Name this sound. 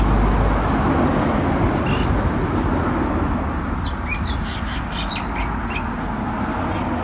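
bird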